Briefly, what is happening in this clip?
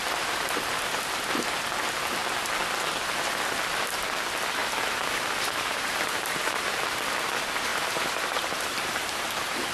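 Steady rainfall, with scattered sharp ticks of single drops landing close by.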